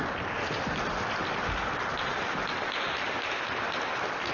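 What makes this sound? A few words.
applause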